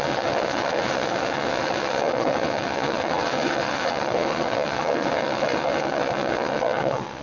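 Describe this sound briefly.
Water in a Nargilem NPS shisha bubbling steadily as two people draw on its hoses.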